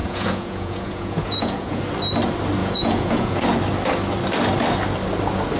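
Glass milk bottles being filled: a steady low mechanical hum with a few short, high, ringing clinks of glass, then several louder sharp clicks in the second half.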